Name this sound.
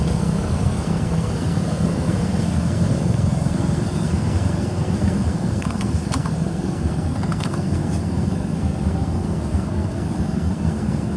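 vehicle engine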